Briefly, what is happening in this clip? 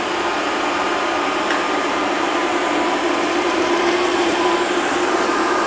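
Deebot X1 Omni robot vacuum running as it cleans a patch of floor: a steady whirring noise with a constant hum.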